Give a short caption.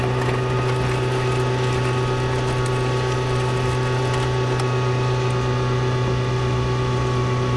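John Deere machine's engine running at a steady speed, a constant droning hum that holds one pitch throughout, while it pushes heavy, wet snow.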